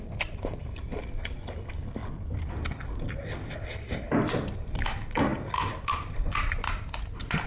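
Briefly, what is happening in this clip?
A person biting and chewing crisp pani puri shells.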